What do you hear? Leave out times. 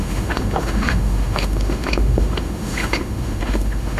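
A person chewing a mouthful of shrimp sushi roll.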